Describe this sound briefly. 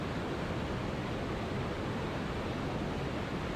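River rapids and falls, white water pouring over rocks in a loud, steady rush.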